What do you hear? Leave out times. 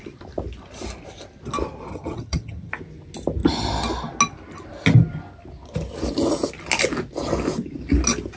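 Close-up eating sounds from people eating thukpa noodle soup: irregular chewing and slurping, with a few sharp clinks of metal cutlery against glass bowls.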